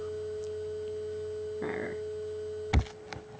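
A steady hum at one fixed pitch starts suddenly just after the beginning and holds. About two and a half seconds in comes a loud sharp knock, followed by two lighter clicks.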